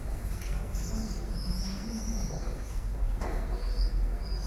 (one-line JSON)
{"title": "a May evening", "description": "voices, a bicycle, swollows...", "latitude": "42.85", "longitude": "13.58", "altitude": "164", "timezone": "Europe/Berlin"}